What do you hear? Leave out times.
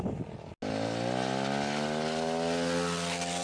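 A 110 cc pitbike's single-cylinder four-stroke engine running hard.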